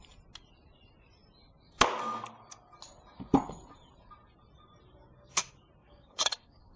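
Sharp metallic clacks and clicks of pistols being handled at a shooting bench. There are two louder clacks with a short ring about two and three seconds in, then three lighter, sharper clicks near the end.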